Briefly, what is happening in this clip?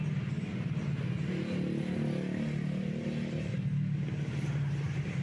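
Motor vehicle engine running close by: a loud, steady low rumble.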